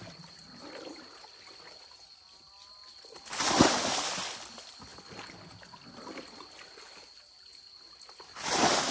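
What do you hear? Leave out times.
Buckets of muddy water thrown out onto the ground while a spring hole is bailed dry.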